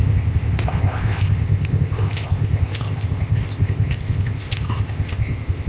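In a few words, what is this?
motor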